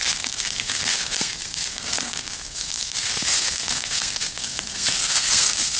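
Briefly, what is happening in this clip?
Clear plastic bag crinkling and rustling as it is handled and opened, with many small sharp crackles.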